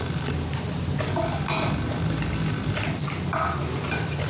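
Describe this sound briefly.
Chopsticks clicking and tapping against a ceramic plate while picking up food: about four separate short knocks, each with a brief ring.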